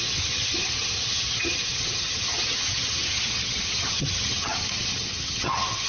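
Poha and vegetables sizzling in a frying pan while a metal fork stirs them. The fork clinks and taps against the pan several times, loudest about four seconds in.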